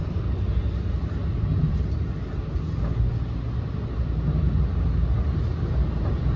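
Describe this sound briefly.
Steady low rumble inside an NJ Transit Multilevel commuter rail coach running at speed, with a few faint ticks.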